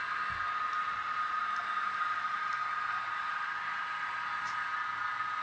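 TCS WOW DCC sound decoder playing an ALCO 251 turbocharged diesel prime mover, running steadily with the throttle open, heard through the model locomotive's small speaker.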